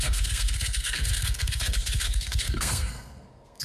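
Live beatboxing through a PA system: rapid clicks and snares over heavy bass, which fades out about three seconds in as the round's time runs out.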